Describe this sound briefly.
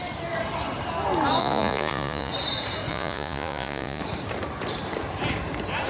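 Indoor basketball game: a basketball bouncing and dribbling on the court, with crowd voices and shouts echoing through the gym hall. A few short high squeaks stand out near the two-thirds mark.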